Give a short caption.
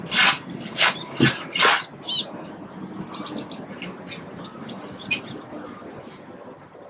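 Blue tit chicks begging from a nest box: quick series of very high, thin chirps, repeated in bursts again and again.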